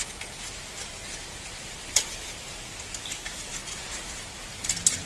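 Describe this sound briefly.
Scattered small metallic clicks and taps of hand-assembling the mini tiller's steel transport-wheel arm onto its frame bracket, fitting the fixing bolt and nut, over a steady faint hiss.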